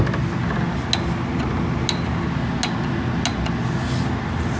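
Scattered sharp single ticks from a torque wrench on the oil filter housing socket, roughly one a second, with a louder knock right at the start, over a steady low background hum.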